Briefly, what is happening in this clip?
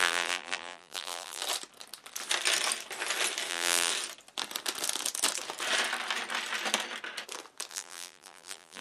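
Plastic bags of Lego pieces being handled and crinkled, with small plastic bricks clattering onto a table as they are poured out.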